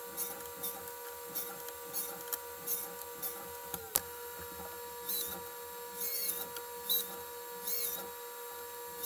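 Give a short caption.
A workshop machine hums steadily.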